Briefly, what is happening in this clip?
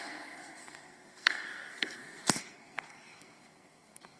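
Scattered sharp knocks and clacks in a large gym hall, with a short hissing rustle after some of them.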